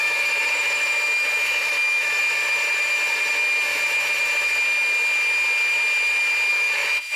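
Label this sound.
bench buffer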